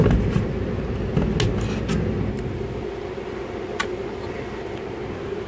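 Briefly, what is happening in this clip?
Sparse light clicks and taps of plastic LEGO Technic parts being handled and set down.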